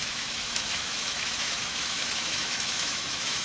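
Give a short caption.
Steady rain falling.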